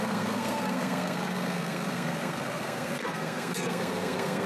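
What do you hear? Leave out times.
New Holland tractor's diesel engine running steadily under load while pulling a reversible plough through the soil.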